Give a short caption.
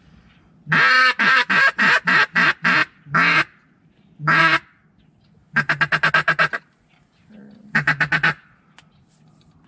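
A mallard duck call blown in runs of loud, quick quacks.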